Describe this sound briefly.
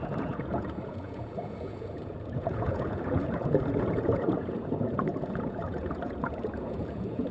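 Scuba diver breathing through a regulator underwater.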